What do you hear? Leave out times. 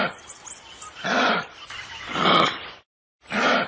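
Kangaroo calling.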